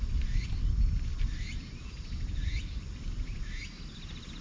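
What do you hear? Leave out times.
Low wind rumble on the microphone.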